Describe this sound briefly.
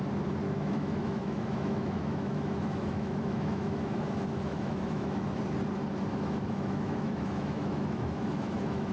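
Scania N113DRB double-decker bus's rear-mounted 11-litre six-cylinder diesel engine running with a steady, unchanging drone.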